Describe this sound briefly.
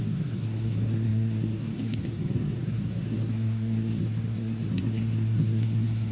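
A steady low mechanical hum runs throughout.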